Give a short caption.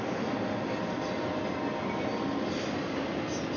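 Double-stack intermodal freight train's container well cars rolling past on the rails: a loud, steady rumble of steel wheels on track with scattered clicks and clacks.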